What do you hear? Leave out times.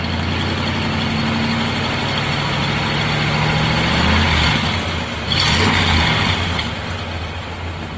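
The 455 cubic-inch Rocket V8 of a 1971 Oldsmobile 442 W-30 idling through its true dual exhaust, blipped to short revs several times and settling back to idle after each.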